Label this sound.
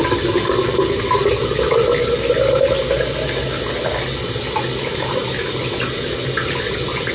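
water tap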